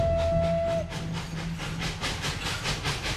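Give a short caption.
Steam train.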